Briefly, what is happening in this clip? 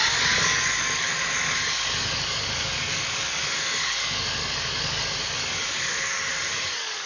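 Ryobi electric drill drilling out the rivets of a circuit breaker case.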